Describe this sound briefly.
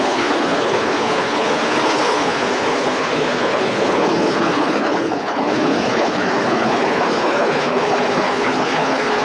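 A pack of dirt late model race cars running hard around a dirt oval, their V8 engines overlapping and rising and falling in pitch as they power through the turns and pass by.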